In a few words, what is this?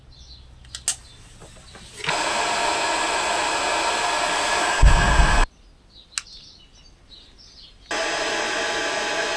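electric tool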